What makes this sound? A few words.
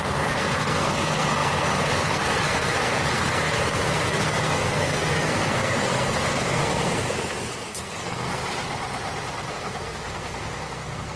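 truck engine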